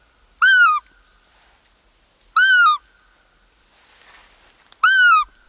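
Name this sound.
deer call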